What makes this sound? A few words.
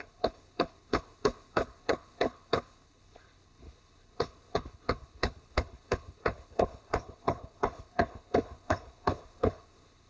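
wood striking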